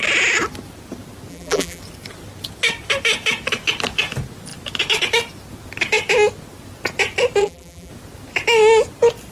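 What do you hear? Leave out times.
Domestic cat chattering while watching out of a window: about six short runs of rapid clicking chirps, the first the longest.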